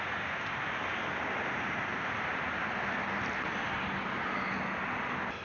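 Steady hum of a distant engine with a faint low tone in it, dropping away near the end.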